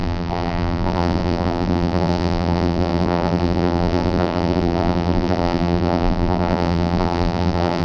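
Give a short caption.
Meitetsu Nagoya Main Line electric train running, heard from inside the carriage: a loud, steady rumble with repeated clicks of the wheels over the rails.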